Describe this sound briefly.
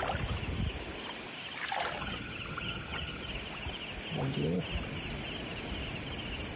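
Water swishing and splashing in short bursts as a cast net is hauled in by its rope through shallow water, over the steady pulsing chirp of night insects.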